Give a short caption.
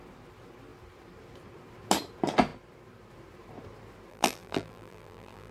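Sharp knocks and clicks of a laptop table's board being handled and shifted, in irregular pairs.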